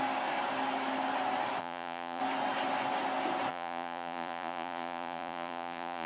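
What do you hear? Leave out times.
Cabin noise aboard a Seibu 8500 series rubber-tyred guideway train running at steady speed: an even rolling rumble with two steady humming tones held level over it.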